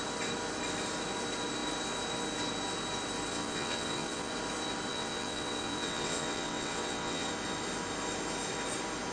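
Solid carbide drill cutting a deep hole in 1.4301 stainless steel on a CNC machine, with coolant spraying. It makes a steady hiss of machining and spray with a constant high-pitched whine.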